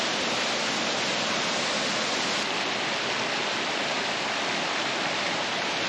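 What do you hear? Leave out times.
Creek waterfall cascading over rock: a steady rush of falling water.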